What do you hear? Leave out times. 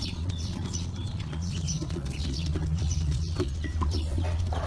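A brood of Pekin ducklings peeping nonstop, many short high peeps overlapping, with light clicks and taps as they peck at feed in a metal bowl. A low rumble runs underneath.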